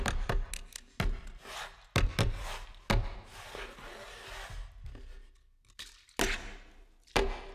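A quick rhythmic run of sharp clicks and knocks, thinning out after about a second into scattered hits. A hiss swells and fades in the middle, and two louder knocks come near the end.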